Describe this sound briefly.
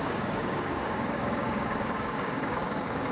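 Nonwoven fibre-processing machinery, a fibre hopper and a roller carding machine, running together as a steady, loud mechanical din with no clear rhythm.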